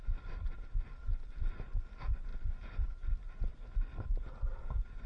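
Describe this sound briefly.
Irregular low thudding and rumble from a bike-mounted action camera jolted as a mountain bike is pushed uphill over rough forest ground.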